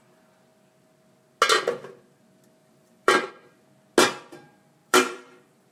Panela- Pan
Som de panela
pots, cooking, kitchen, chef, pan, frying, pot, metal, stove, pans